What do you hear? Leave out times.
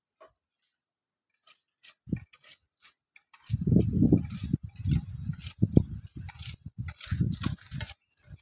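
A knife scraping the rind off a sugarcane stalk, in quick irregular scraping strokes and knocks.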